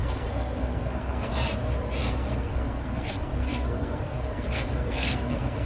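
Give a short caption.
A watercolour brush flicking quick strokes across rough watercolour paper: about eight short scratches at an uneven pace, over a low steady hum.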